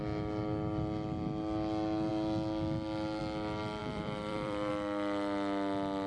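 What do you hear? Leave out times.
A twin-cylinder 70cc gasoline engine (EME 70) turning a 24×8 propeller on a 1/3-scale Sopwith Pup RC biplane in flight.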